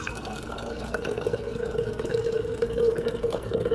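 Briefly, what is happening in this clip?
Cloudy rice-wash water pouring from a bowl through a fine stainless-steel mesh strainer into a glass jar. It is a continuous pouring trickle that grows a little louder as the pour goes on.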